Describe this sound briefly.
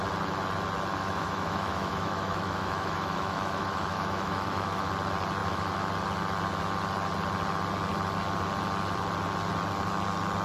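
Paramotor engine and propeller running steadily in flight, a constant droning engine note.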